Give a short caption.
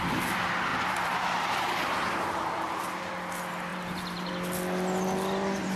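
Road traffic passing.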